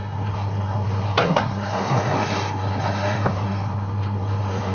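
Steady rushing noise from a preheated 200 °C oven with its door open. A single knock comes about one and a half seconds in as the glass baking dish is set on the oven rack.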